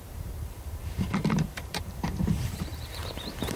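Front door being handled: a quick cluster of sharp clicks and knocks from the handle and latch about one and a half seconds in, followed by a few lighter knocks.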